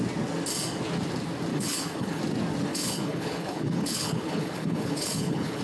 Tamworth train station. Heater#1
Vibrating heater above the door in train station waiting room.
1 February 2010, ~00:00